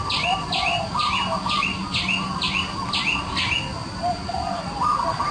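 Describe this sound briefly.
Small birds chirping.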